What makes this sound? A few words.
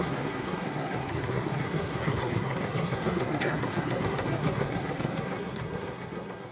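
tractor engine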